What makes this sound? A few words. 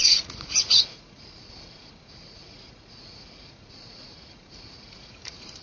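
starling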